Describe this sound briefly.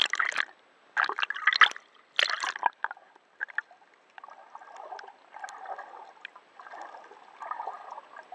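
Water sloshing and splashing.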